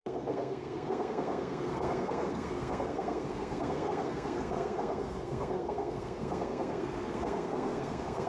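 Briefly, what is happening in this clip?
A Seoul Subway Line 2 electric train passing on a railway bridge.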